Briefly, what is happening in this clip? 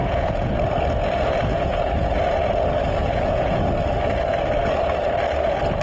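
Steady wind rush and road noise from a moving bicycle, heard on a camera mounted on the bike, with a constant mid-pitched hum.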